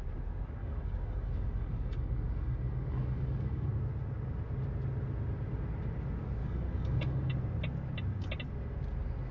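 Truck engine and road noise heard from inside the cab while driving at road speed: a steady low drone, with a quick run of light clicks near the end.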